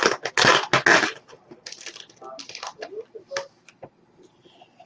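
Plastic packaging bag crinkling and rustling as hands pull at it: a few sharp bursts in the first second or so, then softer scattered crackles and light clicks.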